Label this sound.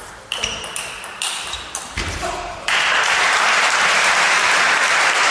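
table tennis ball, applause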